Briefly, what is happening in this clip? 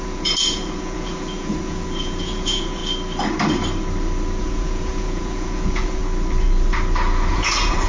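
Scattered knocks and clinks of dishes and utensils being handled, over a steady hum.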